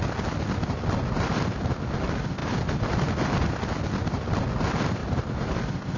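Strong gusty wind blasting the camera microphone near a dust tornado: a continuous low rumbling buffet with gusts surging every second or two.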